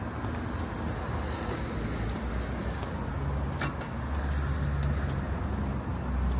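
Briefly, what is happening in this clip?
Street traffic: the low engine rumble of a motor vehicle running nearby, swelling and easing off, over a general town-street background.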